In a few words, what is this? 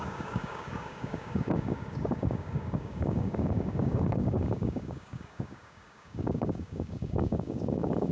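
car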